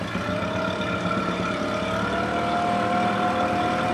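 Outboard motor on a small open speedboat running as it pulls out close by, its pitch rising a little about two seconds in and then holding steady as it gets louder.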